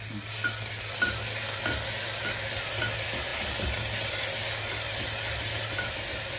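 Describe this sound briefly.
Chopped onion sizzling in hot mustard oil in a metal pressure cooker pot as a spatula stirs it.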